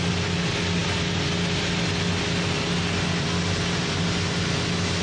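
Through-spindle coolant of a Mori Seiki NH6300DCG II horizontal machining center spraying against the inside of the enclosure: a steady hiss of spray over a steady machine hum.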